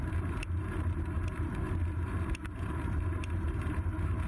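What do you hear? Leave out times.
Steady loud rumble of wind and road vibration from a moving bicycle, picked up by a GoPro Hero 2 mounted on the seat post, with frequent small clicks and knocks throughout.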